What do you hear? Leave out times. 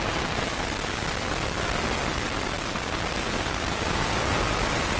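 Dozens of video soundtracks layered on top of one another and sped up, blended into a loud, distorted wall of hiss-like noise with no distinct voice or tune.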